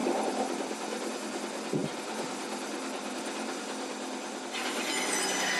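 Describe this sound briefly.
Band saw cutting a thick oak tabletop along a curved line.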